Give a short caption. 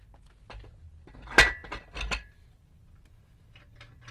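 Metal clanks and clinks from a Volkswagen air-cooled engine crankcase half being handled against the engine stand and parts.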